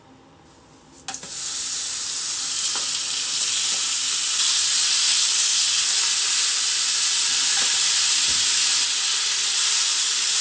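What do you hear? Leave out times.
Scattered sharp knocks and clicks as raw pork is cut and handled on a plastic cutting board.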